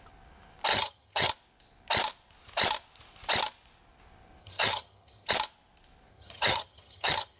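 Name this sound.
airsoft rifle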